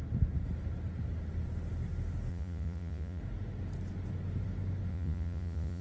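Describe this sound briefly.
Low, steady rumble of a car driving slowly, heard from inside the cabin: engine and tyre noise, with a few light knocks.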